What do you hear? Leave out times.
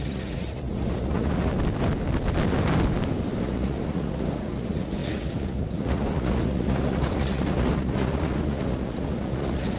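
Wind rushing over the microphone of a camera carried by a skier moving downhill: a loud, steady buffeting rumble, with brief louder rasps now and then.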